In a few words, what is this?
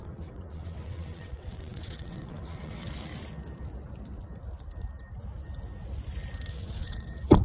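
RC car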